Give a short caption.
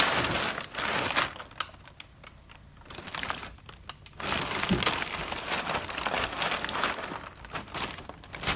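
Brown packing paper crinkling and crunching as a cat attacks it inside a cardboard box.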